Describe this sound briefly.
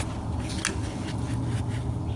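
A few sharp clicks and knocks of tools and parts being handled at a car's oil pressure switch and its wiring connector.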